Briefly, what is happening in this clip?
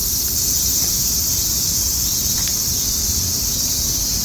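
Steady high-pitched chorus of insects that does not let up, over a low background rumble.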